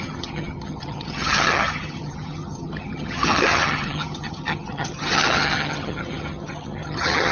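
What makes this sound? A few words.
waves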